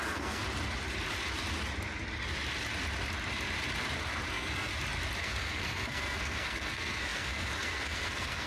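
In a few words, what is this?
roller coaster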